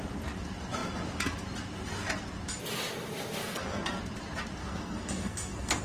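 Metalworking shop noise: a steady machine hum with irregular knocks and clicks. For about a second, roughly two and a half seconds in, the hum drops out and a hiss takes its place.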